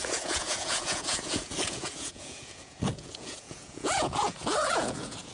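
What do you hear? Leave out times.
Zippers being pulled open and shut in a run of short, irregular strokes, with rustling and scraping of camping gear.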